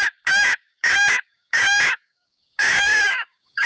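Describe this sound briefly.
Female junglefowl cackling.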